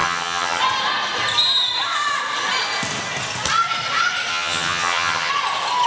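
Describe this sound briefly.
Echoing gym sound of a volleyball match.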